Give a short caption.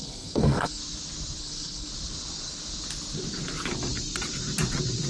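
Handling noises from wiring work on a pickup truck's tail light.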